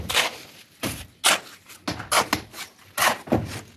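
Sledgehammer blows on brick masonry during manual demolition: about seven sharp strikes, unevenly spaced.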